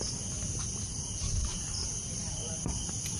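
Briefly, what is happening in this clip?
Steady high-pitched insect chorus, with scattered light knocks and taps.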